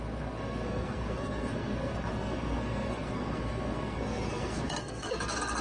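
Steady low room hum, then, about five seconds in, a short run of glassy clinks, as of a small glass prep bowl being set down on a glass-ceramic cooktop.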